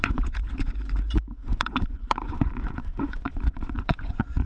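Low steady rumble of a dive boat's engine, with frequent sharp knocks and clanks of scuba gear being handled on the deck.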